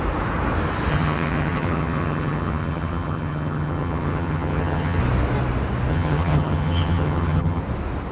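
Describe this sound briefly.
Street traffic noise of passing cars.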